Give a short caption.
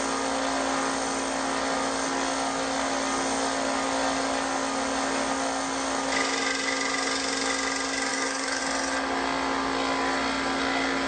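A 1x30 belt sander running steadily alongside a shop vacuum while a high-speed steel lathe tool bit is ground against the belt. The high grinding hiss strengthens and eases several times as the bit is pressed on, repositioned and lifted.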